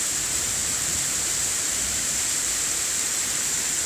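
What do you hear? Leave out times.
Heavy thunderstorm: steady rain hiss with rolling thunder.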